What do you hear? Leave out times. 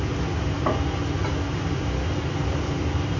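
Steady low rumble of a kitchen range-hood exhaust fan running over a gas stove.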